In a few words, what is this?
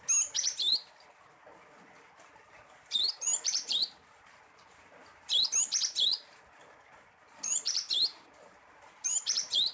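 tit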